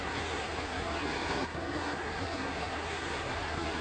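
A steady vehicle engine running with a low hum and no pauses, its pattern repeating every two to three seconds.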